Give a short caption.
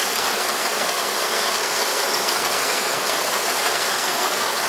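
Combine harvester running steadily: a dense, even mechanical clatter with a faint steady hum underneath.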